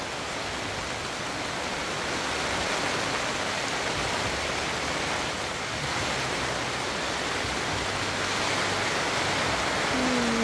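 Heavy rain falling in a steady, loud hiss.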